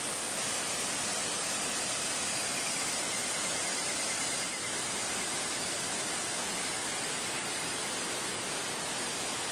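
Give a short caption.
Waterfall cascading over rock ledges and boulders into a pool: a steady, unbroken rush of falling white water.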